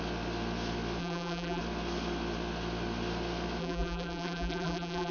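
Steady electrical hum and hiss from an electric guitar rig left switched on, with a short soft knock right at the start as the guitar is handled.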